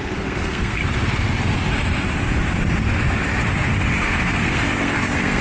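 Street traffic, with a motorcycle engine running close by and growing louder after about a second.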